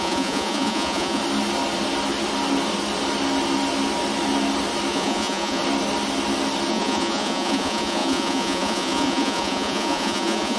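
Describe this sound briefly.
Fiber laser engraver running as it etches a sledgehammer head: a steady machine whir and hiss with a constant hum, unchanging throughout.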